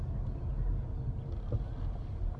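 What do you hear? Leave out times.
Car driving slowly along a street, heard from inside the cabin: a steady low rumble of engine and tyres on the road, with a few sharp clicks or knocks along the way.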